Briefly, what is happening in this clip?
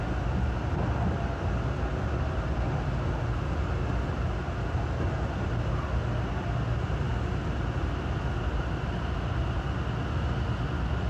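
Tobu Skytree Line commuter train running, heard from inside the carriage: a steady rumble of wheels on rail, with a faint motor whine that falls gently in pitch as the train slows.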